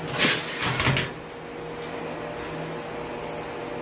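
Two short clatters of kitchen handling about half a second and a second in, then a steady low appliance hum.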